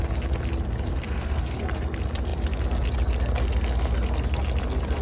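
Ground beef and sausage sizzling and simmering in their own fat and juices, a steady crackle of small pops over a constant low hum.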